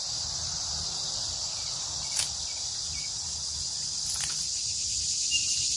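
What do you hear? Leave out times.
Steady outdoor insect chorus, a continuous high-pitched shrill.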